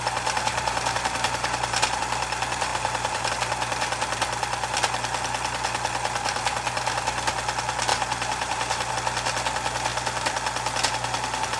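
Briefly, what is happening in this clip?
Vintage Brother Pacesetter XL703 sewing machine running fast, stitching a satin stitch with steady rapid needle strokes over a low motor hum.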